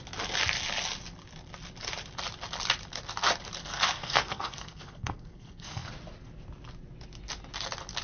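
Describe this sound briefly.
Foil wrappers of Panini Playoff Football card packs crinkling and tearing as the packs are ripped open and the cards pulled out.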